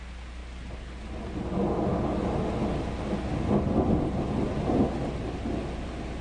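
Thunder rolling: a low rumble builds about half a second in, swells with a few sharper peaks in the middle, and fades toward the end.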